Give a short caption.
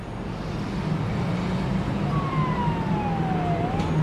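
City traffic rumble with a distant siren.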